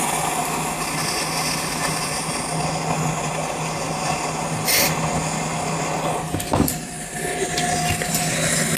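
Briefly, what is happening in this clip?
Hot air rework station blowing steadily onto a laptop motherboard to heat the solder, with a faint constant hum under the airflow. A few sharp clicks and taps break in.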